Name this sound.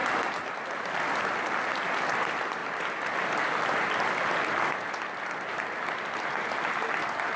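audience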